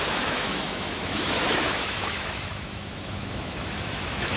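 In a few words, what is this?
ocean waves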